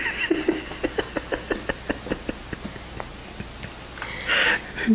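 A baby's mouth smacking and clicking, a run of soft clicks about three a second that slows and fades over a few seconds, followed near the end by a short breath.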